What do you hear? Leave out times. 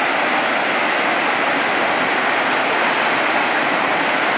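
Kravica waterfalls: many cascades pouring into a pool, a steady, unbroken rush of falling water.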